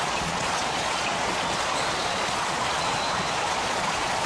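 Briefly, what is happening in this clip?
Steady hiss of water.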